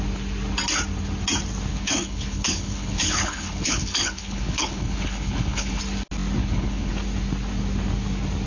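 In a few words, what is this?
frying pan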